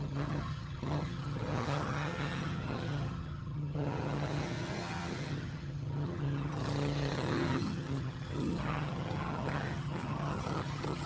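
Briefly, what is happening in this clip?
Several dirt bikes ridden past close by, their engines revving up and down in repeated swells of rising and falling pitch.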